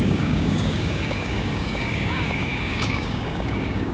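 Outdoor city waterfront ambience: a steady low rumble with faint distant voices and a few faint high chirps.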